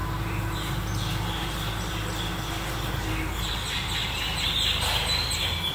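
Small birds chirping in quick, high, repeated notes, busiest in the second half, over a steady low hum.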